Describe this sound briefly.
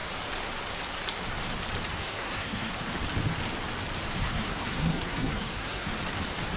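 Steady rain.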